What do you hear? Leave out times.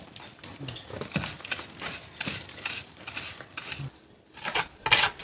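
A hand tool scraping and picking at the mortar joints of a rough stone wall. It makes irregular scratches and small clicks.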